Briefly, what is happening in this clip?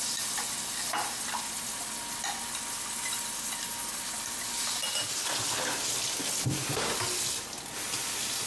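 Food sizzling in a hot frying pan.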